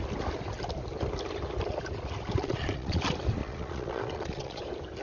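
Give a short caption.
Choppy sea waves lapping and splashing against a boat's hull, with wind buffeting the microphone and a few louder slaps.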